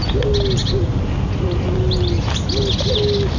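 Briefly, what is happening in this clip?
Birdsong: a pigeon cooing in low, repeated phrases, with small birds chirping and trilling high above it.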